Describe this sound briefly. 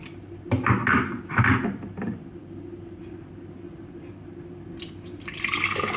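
A few clunks as the glass blender jar is handled.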